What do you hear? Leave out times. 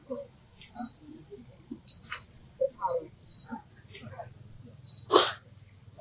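Forest birds chirping.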